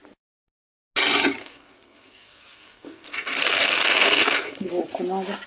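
Industrial lockstitch sewing machine (Jack) stitching in two short runs: a brief burst about half a second in, and a longer run of about a second around the middle.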